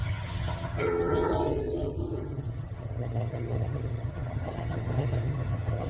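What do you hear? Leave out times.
Amtrak train horn.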